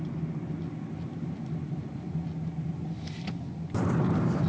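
Inside a slow-moving 2006 Chevy Cobalt, a steady low engine and road hum. About four seconds in, a louder rushing noise sets in, with a single thump shortly after.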